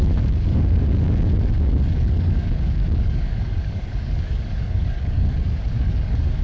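Steady low rumble of an idling vehicle engine.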